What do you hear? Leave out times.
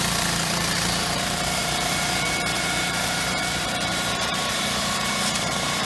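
Billy Goat 24-inch Outback brush cutter's 388cc Honda engine running steadily under load as the self-propelled machine mows through tall grass and brush.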